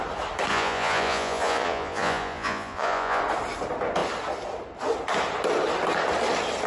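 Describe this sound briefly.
Hockey stick and pucks on plastic dryland tiles.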